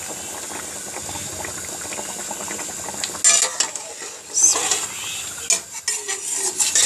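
Beef karahi cooking in an aluminium pot with a steady sizzle. After about three seconds a metal slotted spoon starts scraping and clinking against the pot as the meat and gravy are stirred. The sound cuts off just before the end.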